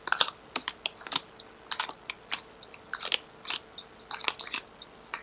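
Tarot cards being shuffled and handled, a run of irregular soft snaps and taps, a few a second. A brief falling hum of a voice comes right at the start.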